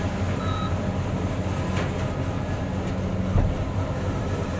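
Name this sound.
dump truck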